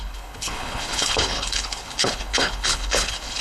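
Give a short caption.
Japanese vegetable knife shredding cabbage on a plastic cutting board: long runs of rapid, even chopping strokes, each knocking on the board.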